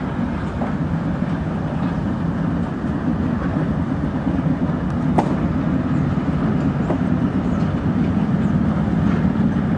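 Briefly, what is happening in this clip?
Diesel engine of a TEM2 shunting locomotive idling, a steady low rumble with a few faint clicks.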